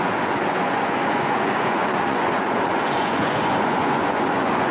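Distant Airbus A220-300 Pratt & Whitney PW1500G geared turbofans running up for the takeoff roll: a steady rushing noise with a faint steady whine.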